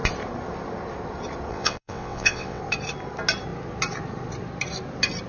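Steel spatula scraping and clinking on a flat steel tawa as thick egg gravy is stirred and spread, in sharp irregular strokes about two a second. The sound cuts out for an instant about one and a half seconds in.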